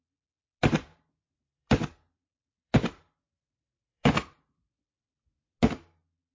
Sound effects > Objects / House appliances
An ink stamp stamping quickly.